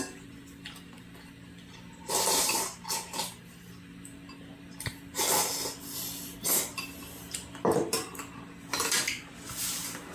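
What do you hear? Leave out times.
Someone eating noodle soup: chopsticks clicking against a ceramic bowl and a steel pot.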